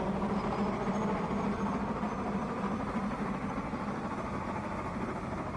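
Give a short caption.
Steam traction engine running steadily under load, its long flat belt driving a belt-powered water pump. A loud, steady mechanical noise that sounds like a train rolling.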